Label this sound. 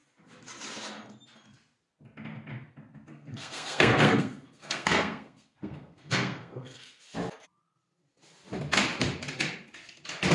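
sliding door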